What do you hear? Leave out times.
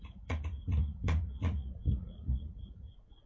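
Scattered sharp clicks and soft knocks from a computer mouse and desk being handled, irregular and fairly quiet.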